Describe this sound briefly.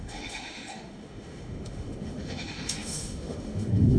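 Goats bleating.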